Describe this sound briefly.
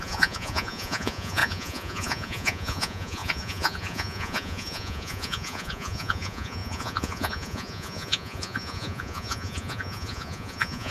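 Newborn Jindo puppies nursing: soft grunts and a faint squeal, with small suckling smacks and clicks scattered throughout.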